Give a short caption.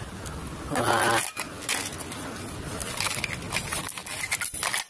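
Plastic toy AK-47 rifle being handled and worked, giving a scattered series of sharp plastic clicks at irregular intervals.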